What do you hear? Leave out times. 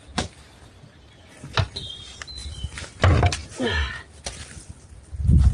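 A digging tool striking stony ground.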